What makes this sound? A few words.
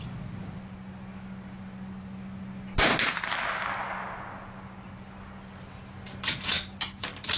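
rifle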